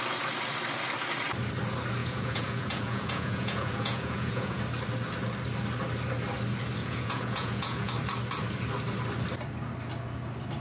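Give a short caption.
Chicken karaage sizzling as it deep-fries in oil, over a steady low hum.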